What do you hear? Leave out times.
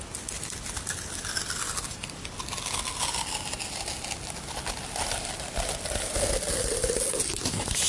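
Small desk objects handled close to the microphone. Scattered light taps and clicks come first.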